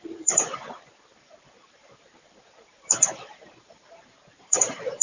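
Computer mouse button clicking four times over near silence, each click a quick double tick.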